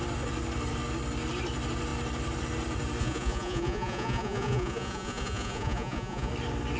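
Fishing boat's engine and deck machinery running steadily, a continuous rumble with a few held tones.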